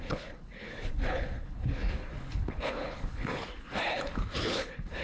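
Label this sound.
breathing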